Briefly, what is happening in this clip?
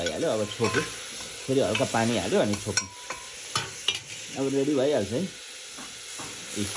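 Metal ladle stirring and scraping chicken around the bottom of an aluminium pressure-cooker pot, in runs of squeaky scraping strokes with short pauses, over a steady sizzle of frying.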